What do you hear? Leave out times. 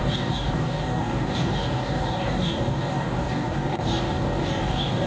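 Super 8 film projector running: a steady mechanical whirr over a low hum, with light irregular ticks throughout.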